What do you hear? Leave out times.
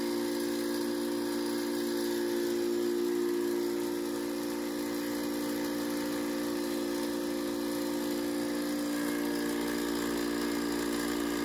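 Portable high-pressure air compressor running steadily with an even hum, compressing biogas drawn from an inner tube into a propane tank.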